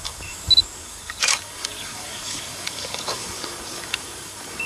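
A single sharp click about a second in, a weaker click just before it, and a few faint ticks over a quiet outdoor background.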